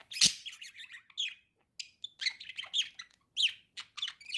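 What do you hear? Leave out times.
Pet budgerigar warbling: a continuous stream of rapid chirps, chatter and squeaks.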